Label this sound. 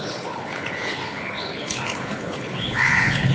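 crow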